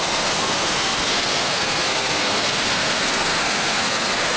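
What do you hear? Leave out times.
Steady rushing of a fast mountain river.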